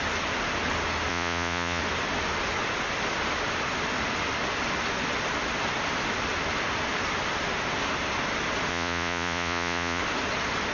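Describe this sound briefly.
Steady rain falling: an even, unbroken wash of rain noise at a constant level.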